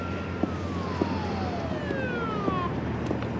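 A distant police siren: a single held tone that falls steadily in pitch for about two seconds, over a low steady background hum.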